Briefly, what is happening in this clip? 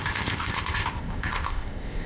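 Computer keyboard typing.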